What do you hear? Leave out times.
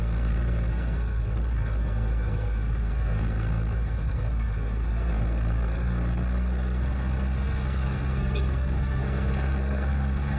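Jeepney's diesel engine running as the jeepney drives, heard from the front passenger seat as a loud, low, steady drone with road noise. Its pitch rises and falls a few times as it speeds up and slows down.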